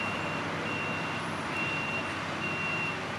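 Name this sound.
reversing alarm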